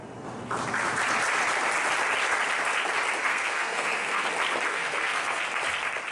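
Audience applauding, swelling in about half a second in and holding steady, then fading out quickly near the end.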